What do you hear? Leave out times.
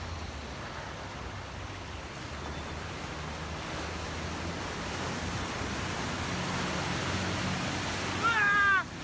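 Coach and lorry engines running as they drive slowly through deep floodwater, with the steady rush and splash of water pushed aside by their wheels.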